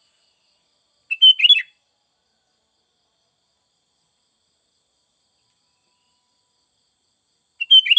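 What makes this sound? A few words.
bulbul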